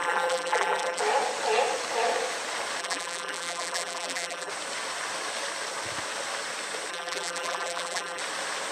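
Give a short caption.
Steady rushing of running water.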